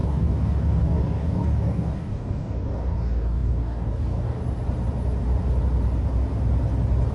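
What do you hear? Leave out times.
Inside a lorry cab on the move: the steady low rumble of the HGV's diesel engine together with road noise.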